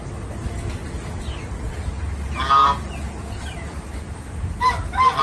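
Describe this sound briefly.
Chinese geese honking: short separate calls.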